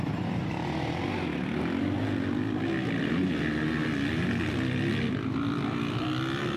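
Motocross dirt bike engine revving up and down as it works through deep mud, its pitch rising and falling again and again.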